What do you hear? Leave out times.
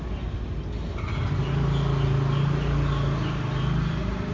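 Motor vehicle passing nearby over a steady outdoor traffic rumble.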